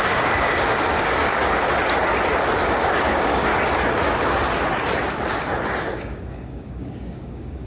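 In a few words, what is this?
applause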